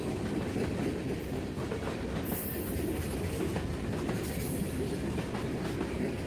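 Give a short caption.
Freight cars of a long train rolling past close by: a loud, steady rumble and rattle of wheels on the rails, with brief high wheel squeals about half a dozen times.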